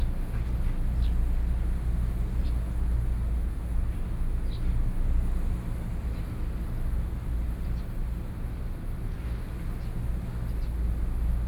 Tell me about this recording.
Traffic Sound, Birdsong, In the nearby marina, Hot weather